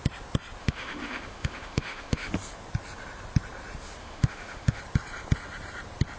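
Pen stylus writing on a tablet computer screen: irregular sharp taps, two or three a second, over a soft scratchy hiss as the letters are drawn.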